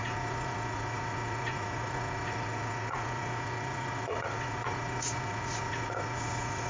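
Scattered small clicks from the brass valves and hose fittings of a refrigeration gauge manifold being worked by hand. A short high hiss comes near the end as refrigerant is let out of the manifold. A steady low hum runs underneath.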